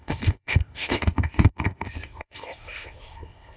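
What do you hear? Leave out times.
A burst of clattering knocks and clicks, like die-cast toy monster trucks being handled, mixed with thumps and rustling of someone moving about on a carpeted floor.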